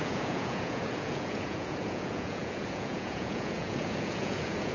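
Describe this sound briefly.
Ocean surf washing over shoreline rocks, a steady rushing noise.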